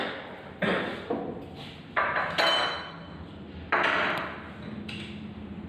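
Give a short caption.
An irregular series of about eight sharp knocks, each with a short echoing tail.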